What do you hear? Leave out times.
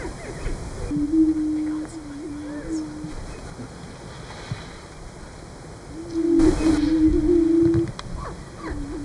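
Greater prairie-chicken males booming.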